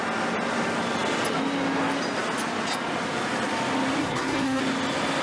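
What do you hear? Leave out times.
Caterpillar 352F hydraulic excavator at work: its diesel engine runs under changing load, its note swelling and easing as the boom and bucket move.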